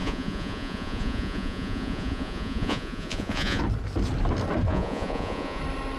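VEVOR 45-litre 12/230 V compressor cooler-freezer running just after switch-on, its compressor and cooling fan making a steady, quiet hum with a low tone, "really light". A few handling knocks and rustles come between about 3 and 5 seconds in.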